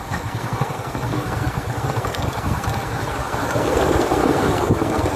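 Motorbike riding noise: a low engine rumble mixed with wind buffeting on the microphone. There is a single knock about four and a half seconds in, typical of the bike jolting over the potholed road surface.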